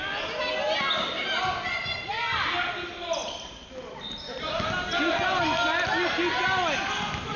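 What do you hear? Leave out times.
A basketball bouncing on a hardwood gym court during play, with players' and spectators' voices and calls echoing in a large gym.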